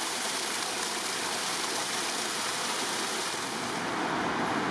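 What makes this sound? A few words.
fountain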